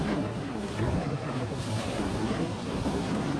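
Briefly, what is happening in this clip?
Loud wind buffeting the microphone, with water rushing and splashing along an electric SUP board planing at speed under motor power.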